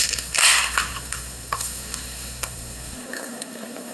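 An aluminium beer can being cracked open: a click of the pull tab, then a short, sharp hiss of carbonation escaping about half a second in. A few lighter clicks and knocks of the can being handled follow.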